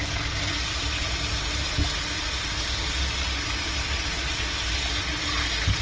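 Kitchen tap running in a steady stream, splashing onto a gutted fish being rinsed by hand and into a stainless steel sink, with two short knocks, about one and a half seconds in and near the end.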